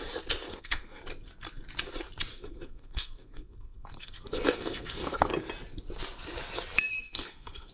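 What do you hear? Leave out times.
Close-up eating sounds: lobster meat being chewed.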